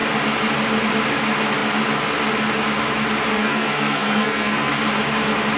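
Steady electrical hum with a constant hiss, unchanging throughout, while a small power supply drives a cold-cathode fluorescent laptop backlight tube that does not light because it is broken.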